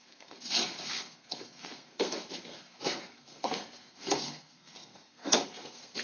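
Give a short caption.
Taekwondo uniforms swishing and snapping with each punch and kick, and bare feet stepping and landing on foam mats, as two children perform a form: a string of short, irregular swishes and soft thuds.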